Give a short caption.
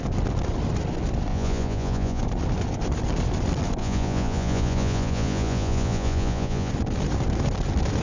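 Cruiser motorcycle engine running steadily at cruising speed, heard under heavy wind buffeting on the microphone.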